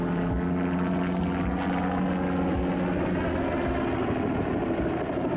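Bell 206B-3 JetRanger III helicopter flying a display pass: a steady engine tone under the low beat of its two-bladed main rotor.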